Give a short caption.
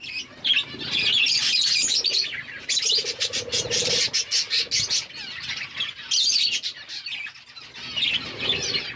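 Many budgerigars chirping and chattering in a steady, overlapping stream, with wing flutters here and there.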